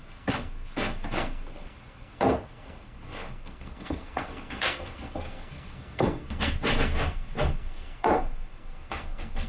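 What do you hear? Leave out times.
Irregular wooden knocks, clacks and scrapes as a heavy rough-sawn board and a steel combination square are handled and set against a plywood sled.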